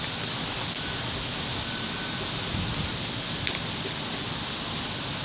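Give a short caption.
Steady outdoor hiss with a high, droning edge that swells slightly, over which turnout gear rustles and a few sharp clicks of clasps and fasteners sound as a firefighter's coat is pulled on and closed.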